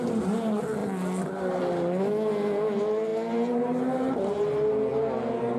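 Rally car engine running hard, its pitch climbing and dropping repeatedly with the throttle and gear changes, with a sharp drop about four and a half seconds in.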